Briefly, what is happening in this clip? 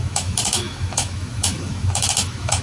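Computer keyboard keys clicking in short irregular clusters of quick keystrokes, over a faint steady low hum.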